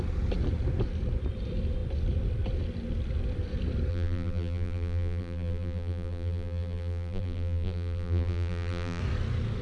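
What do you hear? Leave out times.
Steady low rumble of wind and road noise on the microphone during a bicycle ride in traffic.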